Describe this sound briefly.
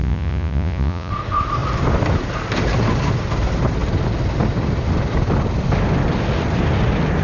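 Rental kart's engine running at racing speed, heard on board, with heavy wind buffeting on the microphone. The sound is steady.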